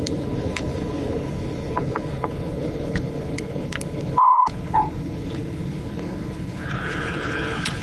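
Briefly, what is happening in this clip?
Fingers tapping a Yale smart lock's keypad, a series of sharp, irregular clicks over a steady outdoor hum.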